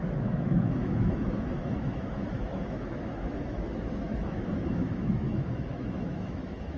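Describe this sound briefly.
Twin CFM56-7B turbofans of a Boeing 737-900ER at takeoff power: a loud, deep rumble as the jet rolls past.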